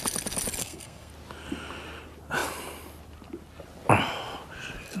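A quick run of light rattling clicks as a just-caught smallmouth bass is handled with the lure still in it, then two short sniffs, the second with a soft low thump.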